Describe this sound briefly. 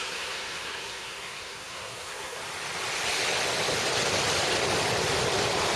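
Ocean surf breaking and washing up a sandy beach.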